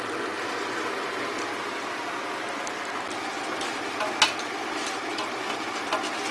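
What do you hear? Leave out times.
Dal sizzling steadily in hot oil in a stainless steel pot.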